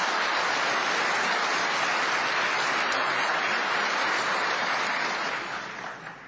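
Assembly members applauding in a large chamber: a steady, dense clapping that dies away near the end.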